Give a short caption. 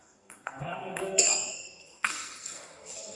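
Table tennis ball being hit back and forth in a rally.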